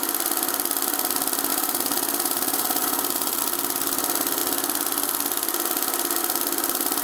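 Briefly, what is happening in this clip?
Hand-guided embroidery machine running at a steady speed while stitching gold thread into satin: a continuous mechanical whir.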